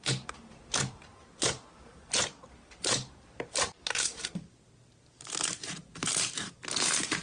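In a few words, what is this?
slime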